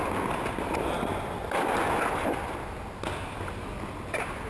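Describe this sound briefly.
Tennis ball being hit back and forth in a rally.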